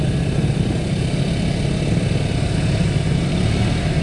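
Motorcycle engine labouring as it climbs a steep, rocky dirt track at low speed: a steady, rough drone. The bike is struggling with the grade.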